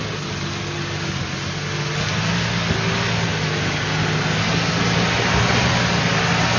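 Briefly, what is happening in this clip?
A 4x4 off-road vehicle's engine running steadily at low revs as it climbs a muddy track. It grows louder as the vehicle comes closer.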